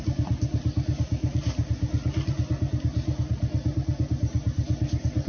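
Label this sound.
engine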